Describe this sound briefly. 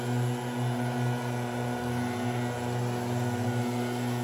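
Gas backpack leaf blower's two-stroke engine running steadily at high throttle, with air rushing from the blower tube.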